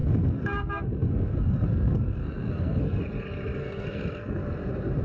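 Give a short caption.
Road traffic and car engines around a queue of cars.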